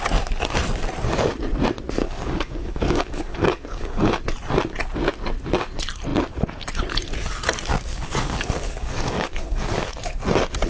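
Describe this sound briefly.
Close-miked biting and chewing of chunks of crushed ice: a dense, unbroken run of sharp crunches and cracks, with bites and grinding chews following one another throughout.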